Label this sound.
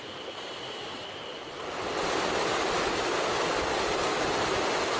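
river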